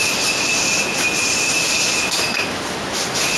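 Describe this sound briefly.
Bounty Hunter yoyo spinning on its string.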